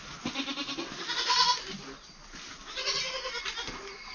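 Goats bleating: two calls, the first about half a second in, the second about three seconds in.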